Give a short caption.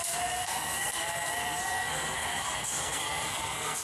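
Inside an elevated Purple Line metro train on the move: steady rolling rumble with the electric motors' whine sliding slowly in pitch, and a few faint high clicks.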